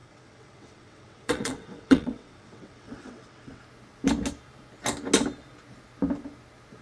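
Sharp metallic knocks and clunks as a small DC motor is handled and pushed into a drill stand's metal clamp collar, about nine in all, several in quick pairs.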